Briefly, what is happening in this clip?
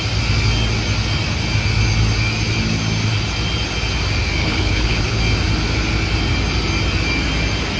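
Corded electric car polisher with a foam pad running steadily as it buffs the painted bonnet of an SUV, a constant motor whir.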